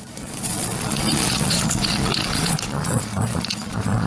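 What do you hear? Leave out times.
The metal bit and bridle rings of a horse's snaffle bridle jingling and clinking close by, a run of short, sharp metallic clicks as the horse moves its head and mouths the bit, over a steady low hum.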